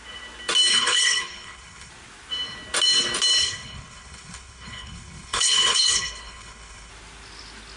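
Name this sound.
crossing bell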